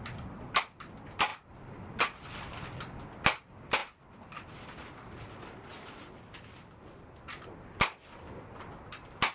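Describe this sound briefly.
Hand staple gun firing staples through flashing tape into a wooden window frame.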